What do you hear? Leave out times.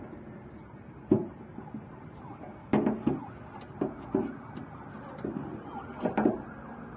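Irregular knocks and clunks, about a dozen scattered unevenly through, over a steady low background hum.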